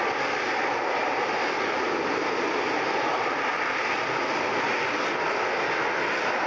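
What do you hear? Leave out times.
Harrier jump jet's Rolls-Royce Pegasus vectored-thrust turbofan holding the aircraft in a hover: steady, even jet noise with a faint high whine, neither rising nor falling.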